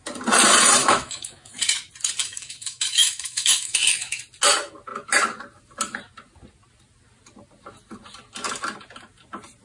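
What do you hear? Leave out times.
Steel F-clamps being fitted and screwed tight on a wooden jig: scattered metallic clicks, knocks and rattles.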